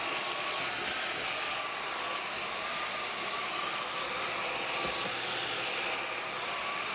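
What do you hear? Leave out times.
Eureka Flash corded stick vacuum running with its motorized floor nozzle pushed back and forth over a sandy, gritty floor mat: a steady hiss of suction with a steady whine.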